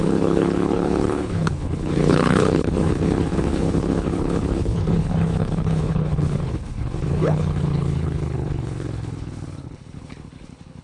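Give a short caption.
Royal Enfield Continental GT motorcycle engine under way.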